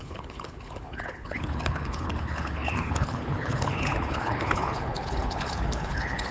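Border collie lapping and licking up a puppuccino of lactose-free milk from a cup: a run of small wet licking clicks that gets busier about one and a half seconds in.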